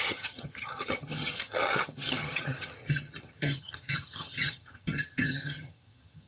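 Close-up eating sounds of someone chewing a mouthful of chicken and vegetable stir fry, with wet mouth noises and a metal fork against a plate. Between about three and a half and five and a half seconds in comes a run of half a dozen sharp, loud smacks.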